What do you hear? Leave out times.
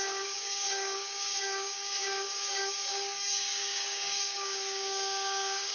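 CNC router spindle milling 6060 aluminium with a small end mill: a steady high whine with overtones over a loud hiss, the tone breaking up briefly now and then as the cutter works.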